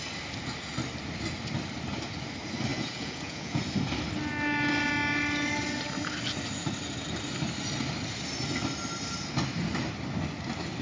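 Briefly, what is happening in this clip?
Indian Railways passenger coaches rolling past, their wheels clattering over the rail joints.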